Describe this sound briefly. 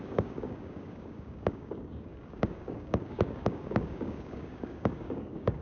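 Aerial fireworks bursting overhead: a rapid string of sharp bangs and crackles over a rumbling echo.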